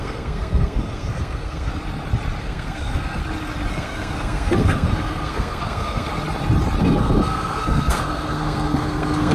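Ford F450 bucket truck idling, heard up close with handling and footstep noises. A click comes about three-quarters of the way in as the cab door opens, and a steady hum from the running cab comes in after it.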